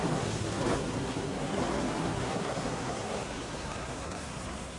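Steady rushing of wind and sea: an even hiss with no distinct events, swelling a little about two seconds in and slowly easing off.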